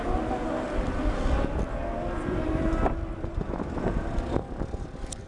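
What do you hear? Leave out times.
Engines of several 1000 cc racing motorcycles lapping the circuit, several engine notes overlapping and slowly rising and falling in pitch, with wind rumbling on the microphone.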